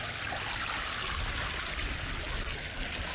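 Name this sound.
waves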